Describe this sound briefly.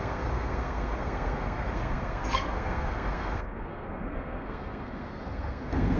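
Outdoor town street ambience.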